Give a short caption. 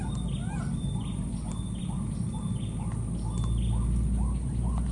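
Birds calling in a fast series of short, repeated arching notes with sharper high chirps among them, over a steady high-pitched whine and a low rumble.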